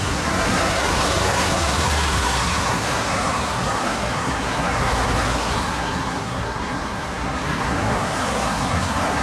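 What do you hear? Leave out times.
Road traffic passing close on a wet road.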